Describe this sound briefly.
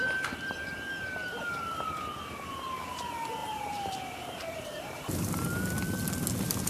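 Emergency-vehicle siren wailing: each cycle rises quickly.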